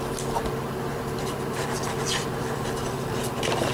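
Paper and cardboard packaging handled: a few light rustles and scrapes over a steady low background hum.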